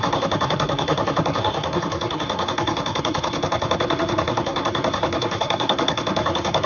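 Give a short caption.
Small metal lathe running steadily while a rear-mounted parting tool cuts off a metal casting held in the chuck.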